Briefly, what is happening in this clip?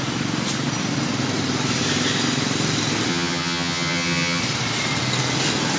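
Steady low rumble of outdoor background noise.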